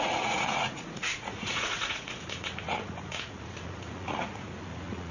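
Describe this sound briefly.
Razor blade cutting through tacky hot-coat resin over a surfboard fin box.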